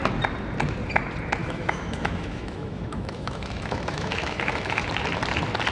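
Scattered clapping and low crowd noise from spectators after a table tennis point is won, with sharp isolated taps throughout. The crowd noise thickens a little about three and a half seconds in.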